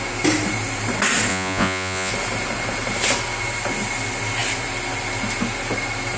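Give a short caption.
Rondo automatic dough divider-rounder running its rounding motion at the minimal rotation setting: a steady low motor hum.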